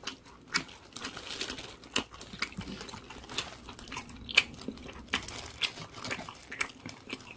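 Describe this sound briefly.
Close-up eating sounds: a burrito and tortilla chips being chewed and crunched, as a rapid, uneven run of crackles, with crinkling of a plastic glove and the paper wrapper.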